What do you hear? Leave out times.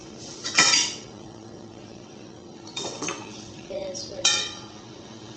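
Clanks of an enamelled metal dish and a metal utensil being handled.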